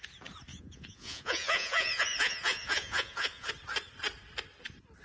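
A person laughing in quick, high-pitched pulses, about five a second: a short bout at the start and a longer one from about one and a half seconds in, dying away near the end.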